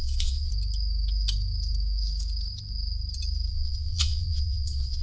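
Crickets chirring in one steady high-pitched trill over a low rumbling background, with a few scattered small clicks and rustles.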